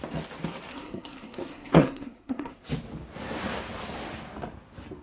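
A chainsaw being unpacked from its cardboard box: cardboard and packing rustling and scraping, with one sharp knock about one and a half seconds in.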